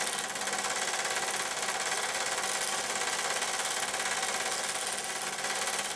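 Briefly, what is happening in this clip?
Film projector running, a steady mechanical whirr and clatter with no change throughout.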